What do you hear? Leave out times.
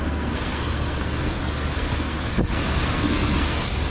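Wind buffeting the microphone over a steady rush of river water.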